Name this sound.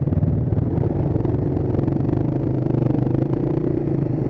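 motorcycle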